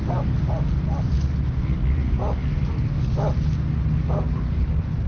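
A dog barking in short single barks, a second or so apart, over a steady low rumble.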